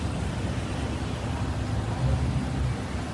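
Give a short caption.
Street traffic.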